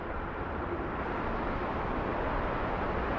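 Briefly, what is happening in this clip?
Jet noise from an Airbus A350-900's Rolls-Royce Trent XWB engines as it lands.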